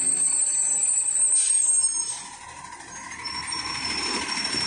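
Garbage truck's diesel engine running as the truck drives up over the level crossing and past, growing louder in the second half, with a short hiss about one and a half seconds in.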